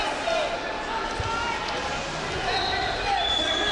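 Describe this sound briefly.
Busy wrestling hall: shoes squeaking on the mats throughout, a few short high whistle blasts.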